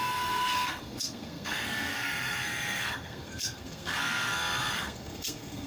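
BoXin BoX-8089 cordless hair clipper switched on and off four times, its motor and blade buzzing steadily for about a second each time. A sharp click of the power button comes in each gap between runs.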